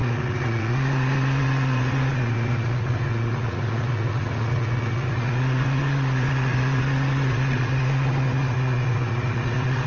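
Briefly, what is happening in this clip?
Yamaha Venture snowmobile engine running steadily under way.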